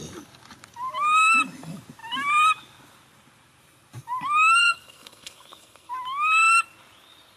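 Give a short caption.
A young macaque giving a series of short, rising coo calls, about eight of them and several in pairs.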